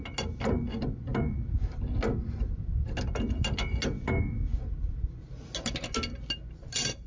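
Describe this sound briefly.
Steel adjustable wrench clicking and clinking against a nut at the ball-joint end of a steel track bar as it is turned and reset in short strokes.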